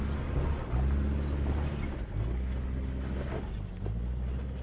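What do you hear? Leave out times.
Nissan Patrol four-wheel drives' engines working under load up a steep rocky track: first the intercooled turbo-diesel ute's engine running steadily.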